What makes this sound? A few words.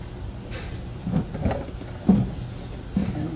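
brake booster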